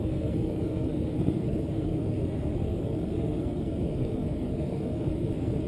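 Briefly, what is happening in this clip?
Inside the cabin of a Boeing 747-400 taxiing, the General Electric CF6 turbofans at taxi thrust and the rolling gear make a steady low rumble.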